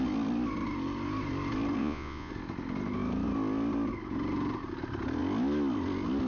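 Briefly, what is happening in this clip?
Honda CR250R two-stroke single-cylinder dirt bike engine being ridden, its revs constantly rising and falling with the throttle. The revs dip briefly several times along the way.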